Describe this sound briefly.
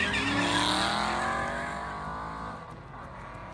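Drag launch of a Hyundai i30N and an Aston Martin Vantage.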